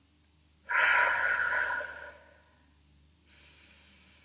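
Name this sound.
breathing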